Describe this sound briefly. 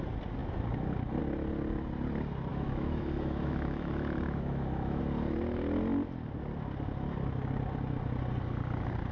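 Dirt bike engine running while the bike is ridden over rough trail.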